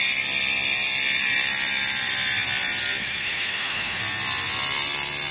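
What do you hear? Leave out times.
Homemade electric mini grinder, a small DC motor with a thin cutting disc, grinding into steel nails set in a wooden block: a steady, high-pitched grinding of the disc on metal.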